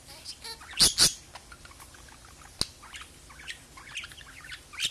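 Budgerigar chattering: a run of short chirps and warbling notes, with two loud, sharp calls about a second in and another loud call near the end.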